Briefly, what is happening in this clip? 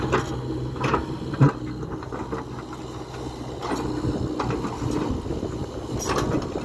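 Kobelco Acera hydraulic excavator's diesel engine and hydraulics running under load, the engine note swelling and easing as the boom and bucket work. Scattered sharp knocks and scrapes of rock against the steel bucket.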